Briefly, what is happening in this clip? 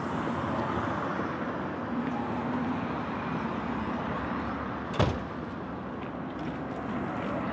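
Busy city street ambience: a steady wash of traffic with cars passing and a few sharp knocks and clatters.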